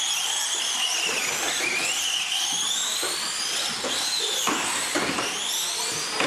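Several electric radio-controlled model cars racing, their motors whining high and gliding up and down in pitch as they speed up and slow down. A few knocks come in the second half.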